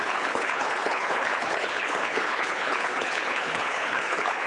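Audience applauding: many people clapping together, a dense, steady round of applause.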